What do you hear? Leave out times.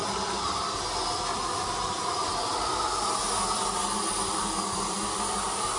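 Propane weed-burner torch burning with a steady rush of flame, blown into the steel cooking chamber of an offset smoker to preheat it.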